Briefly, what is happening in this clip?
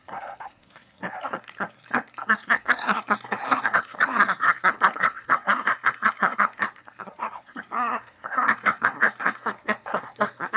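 Several white domestic ducks feeding from a bowl of water and sweet corn: a fast, chattering run of bill dabbling and slurping mixed with quacks.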